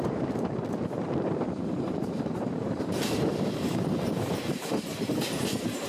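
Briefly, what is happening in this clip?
Railway carriages rolling along the track, heard from a carriage window: a steady rumble of wheels on rails with scattered clicks from the rail joints.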